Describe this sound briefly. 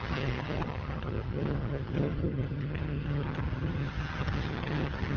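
Ice skating on a rink heard from a player-worn action camera: skate blades scraping and carving the ice, with a heavy rumble of air buffeting the microphone and occasional sharp clicks scattered through.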